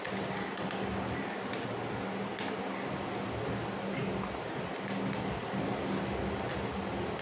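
Scattered sharp clicks and taps of a screwdriver and copper wire on the screw terminals of a plastic switchboard as the connections are made, over a steady low hum.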